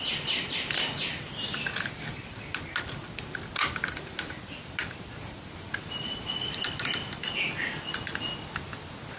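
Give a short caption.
Sharp, scattered plastic clicks and snaps from a blue universal battery charger being handled, its clip and contacts worked by hand. Faint high chirps and trills sound throughout.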